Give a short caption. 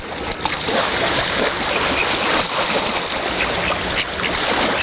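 A seaplane's engine drones steadily at one pitch after its take-off run, over a rush of wind and water.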